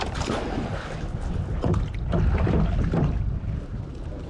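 Water sloshing and lapping against a kayak, with irregular splashes, while wind rumbles on the microphone.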